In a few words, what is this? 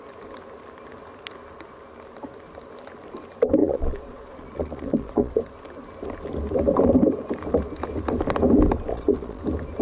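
water lapping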